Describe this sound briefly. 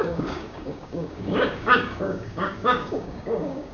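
Puppies play-fighting, giving short pitched yips and whines.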